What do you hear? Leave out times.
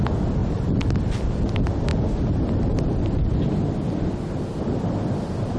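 Continuous rolling thunder.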